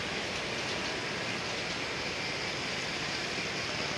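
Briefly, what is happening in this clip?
Classic cars driving slowly past in a line, tyres and idling engines.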